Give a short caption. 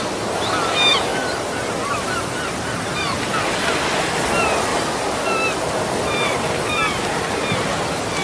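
Ocean waves washing on a shore as a steady hiss, with many short bird chirps scattered over it.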